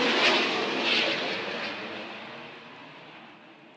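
An airplane passing overhead: a broad rushing noise that fades steadily away to silence.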